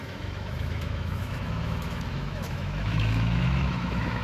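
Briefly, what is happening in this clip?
Mercedes-Benz Unimog's diesel engine pulling the truck through deep mud and water.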